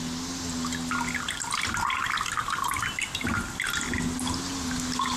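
Potassium permanganate solution poured in a thin stream from one glass beaker into another, trickling and dripping into the liquid below with light splashy ticks, most of them from about one and a half seconds in. A faint low hum runs under it.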